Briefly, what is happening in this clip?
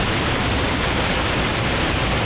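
Small river waterfall: water rushing steadily over a low rock ledge and through the rapids below it.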